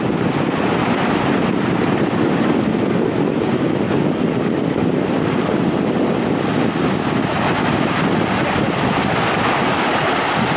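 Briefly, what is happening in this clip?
Small Gulf of Mexico waves washing in shallow surf, with wind blowing on the microphone.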